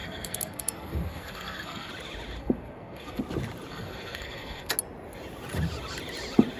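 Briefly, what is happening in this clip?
Spinning reel being wound in while a hooked bass is brought to the boat: the reel's gears make a mechanical whirring with scattered clicks.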